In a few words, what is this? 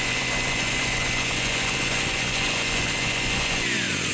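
brush cutter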